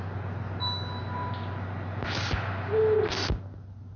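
Two sharp knocks in the second half, about a second apart, over a steady low hum. A faint thin tone sounds about a second in.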